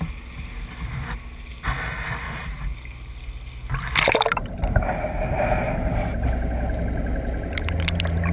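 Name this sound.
boat engine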